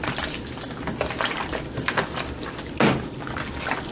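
Hands squishing and kneading seasoned raw oxtail pieces in a bowl: soft, irregular wet squelches and smacks, with one sharp knock about three seconds in.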